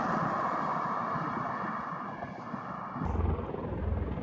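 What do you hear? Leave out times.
Bell Boeing V-22 Osprey tiltrotor aircraft, its rotors and Rolls-Royce T406 turboshaft engines running loud and steady.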